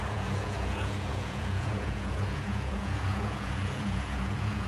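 Road traffic led by a heavy truck's engine: a loud, low, steady drone.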